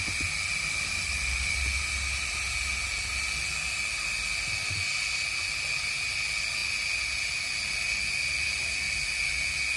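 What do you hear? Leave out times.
Toy RC helicopter's small electric motors and rotor blades running with a steady high-pitched whine.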